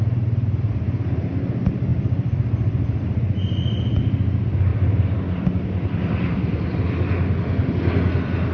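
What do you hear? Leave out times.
Lockheed C-130 Hercules four-engine turboprop flying overhead.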